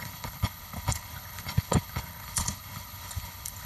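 Dell laptop keyboard keys pressed one at a time: a few scattered clicks, the loudest about two and a half seconds in.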